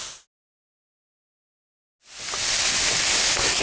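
Chicken sausage patties sizzling on an electric griddle, a steady frying hiss that fades out to dead silence for about two seconds and then fades back in.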